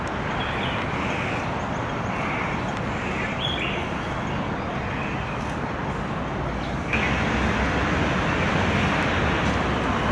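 Steady outdoor city ambience, a low traffic hum, with birds chirping now and then; the background noise steps up in loudness about seven seconds in.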